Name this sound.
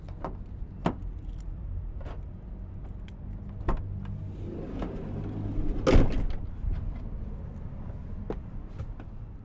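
traffic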